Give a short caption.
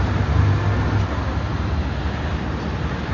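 Steady rumble of city road traffic, with vehicles passing on the street.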